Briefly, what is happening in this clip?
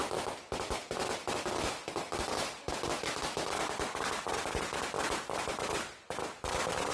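A string of firecrackers going off: a dense, rapid run of sharp bangs, broken by a few brief pauses.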